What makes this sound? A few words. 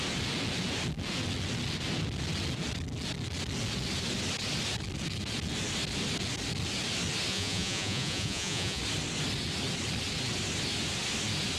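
noise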